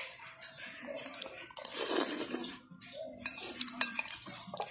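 Metal spoon clinking and scraping against a ceramic plate, with a few sharp clinks.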